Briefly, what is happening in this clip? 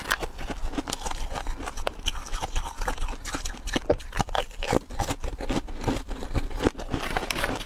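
Close-up crunching and chewing of hard frozen pieces bitten off and ground between the teeth, with dense irregular crackling throughout, mixed with the scraping and crinkling of the thin plastic ice tray as pieces are pressed out of it.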